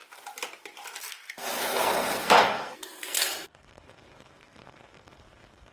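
Bangles and small metal trinkets clinking and rattling in a plastic drawer as a hand rummages through them. About one and a half seconds in, a loud rushing noise takes over for about two seconds, swelling to a peak and cutting off suddenly, leaving a faint steady hiss.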